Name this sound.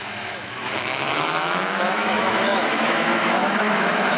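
race car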